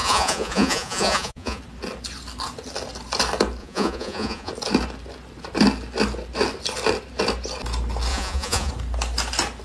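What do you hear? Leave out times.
Close-miked crunching as crumbly, snow-like white ice is bitten and chewed, many sharp crunches in quick succession with brief pauses.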